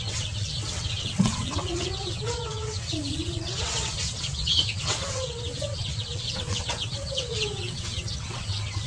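A hen and her chicks calling as they forage: the chicks keep up a rapid, high cheeping chatter while the hen gives soft, low, wavering calls every second or so, over a steady low background rumble. A sharp click sounds about a second in.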